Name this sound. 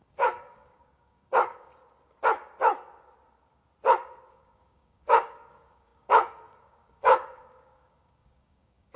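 dog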